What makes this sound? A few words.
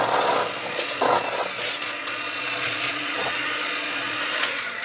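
hand mixer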